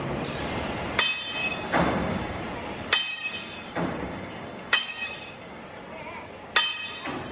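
Metal striking metal: about six sharp clanks at irregular intervals of roughly a second, several ringing briefly. A low engine hum cuts off just after the start.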